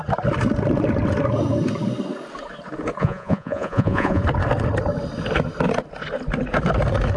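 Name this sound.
water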